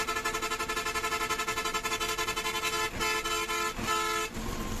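Bus horn blaring a steady chord of several tones with a rapid flutter, switching to a different chord about three seconds in and cutting off about a second later, leaving engine and road rumble.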